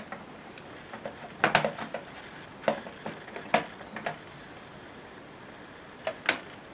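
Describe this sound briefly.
Irregular clusters of sharp plastic clicks and taps from hands handling and pressing on a laptop's keyboard deck and case.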